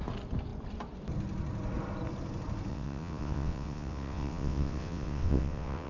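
Low rumbling with a few soft knocks as a heavy e-bike is handled and lifted onto a hitch-mounted bike rack.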